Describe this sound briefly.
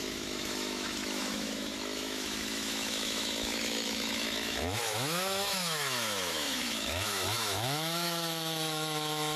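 Two-stroke chainsaw cutting into a resin-soaked lighter pine (fatwood) stump.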